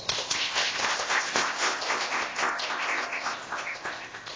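Audience applauding: many hands clapping together. The applause breaks out suddenly, stays loud and dense, and cuts off abruptly near the end.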